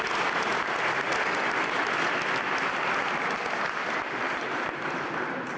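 Spectators clapping steadily, the applause thinning out near the end.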